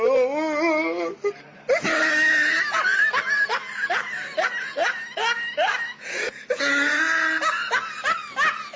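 People laughing hard: belly laughs and high-pitched cackling in quick, repeated, overlapping bursts.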